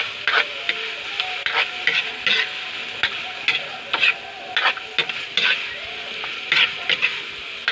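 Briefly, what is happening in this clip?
Chopped pork sizzling as it fries in a wok over a wood fire. A metal spatula stirs it, clicking and scraping against the wok many times at an irregular pace.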